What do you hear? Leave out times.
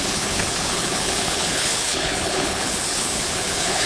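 DHC2000 oxy-acetylene torch flame hissing steadily as it works a metal plate.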